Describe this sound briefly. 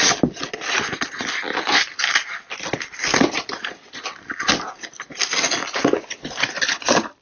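A cardboard hanger box of trading cards being torn open by hand.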